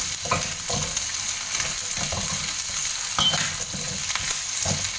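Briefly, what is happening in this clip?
Chicken feet, carrot and potato chunks sizzling in hot oil in a wok, stirred continuously with a metal spatula. A steady sizzle runs under frequent sharp scrapes and clicks of the spatula against the pan.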